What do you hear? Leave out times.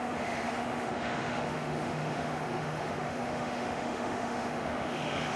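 Crab boat F/V Northwestern's diesel engines running, a steady low hum.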